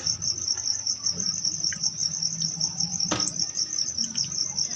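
An insect's steady, high-pitched pulsing trill, with a single light knock a little past three seconds in as the plastic ruler is set down on the table.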